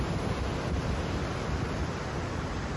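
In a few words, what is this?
train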